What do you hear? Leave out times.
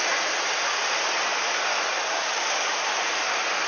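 Steady, even rushing hiss of outdoor street ambience beside a road with cars going by.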